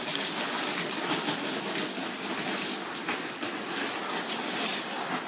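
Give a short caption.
Water pouring from a plastic watering can over a person's head and splashing down, a steady gushing sound with scattered splashes.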